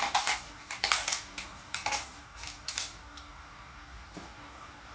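Dice clattering inside a plastic dice-stacking cup as it is slid over the carpet to scoop them up. There are clusters of quick clicks over the first three seconds, then only a few faint ones.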